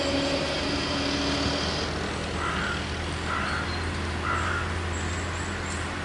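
Level-crossing barrier drive whining steadily as the half-barrier arms lower, stopping about two seconds in when the booms come to rest. Then three short calls about a second apart, over a low steady hum.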